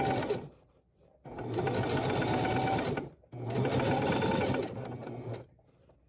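Sewing machine stitching a seam down an invisible zipper in runs of about two seconds, stopping briefly and starting again three times.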